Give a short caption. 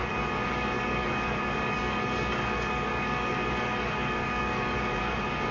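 Simulated CNC lathe sound from the Swansoft CNC simulator: a steady spindle hum with a machining noise over it during the G71 turning cycle.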